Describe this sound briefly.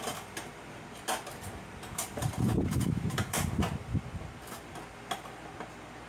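Washed cups and dishes clinking and knocking as they are handled at a kitchen sink and set into a plastic dish rack.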